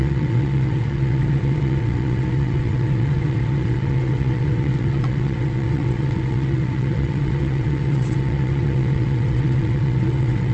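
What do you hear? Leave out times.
Steady drone inside the cabin of a Boeing 787-8 idling on the ground before takeoff: engines and cabin air together, a low hum with a few faint higher tones held over an even rushing noise.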